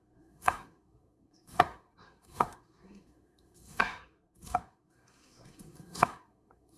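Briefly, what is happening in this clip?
Chef's knife chopping bell pepper on a wooden cutting board.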